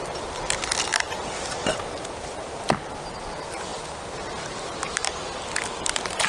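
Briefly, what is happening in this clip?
A small carving axe splitting a short log on a tree stump.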